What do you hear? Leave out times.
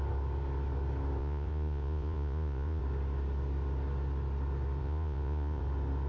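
Boat's outboard motor running at a steady, constant speed, a loud even drone with a deep low rumble.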